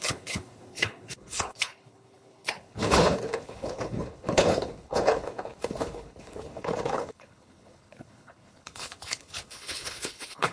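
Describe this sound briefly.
Large kitchen knife cutting vegetables on a wooden cutting board.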